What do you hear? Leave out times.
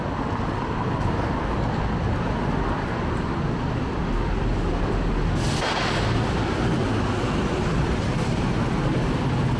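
Street traffic: a steady low rumble of passing vehicles.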